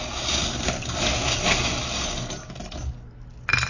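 A handful of small metal charms rattling and clinking for about three seconds, then a short clatter near the end as they land in a wooden bowl.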